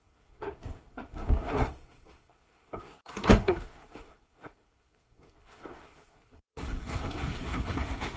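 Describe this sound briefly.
A few dull thumps and rustles as a dog moves about and lands on a bed.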